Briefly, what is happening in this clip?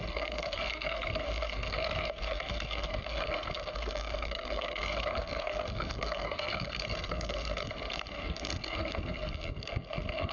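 A cyclocross bike being raced over rough ground, heard from an on-board camera: a steady loud rumble of wind and vibration on the microphone, with constant small rattles and clicks from the bike.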